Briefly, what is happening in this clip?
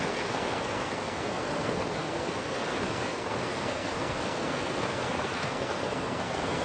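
Whitewater rapid on a mountain river, the water rushing and churning in a steady, loud roar.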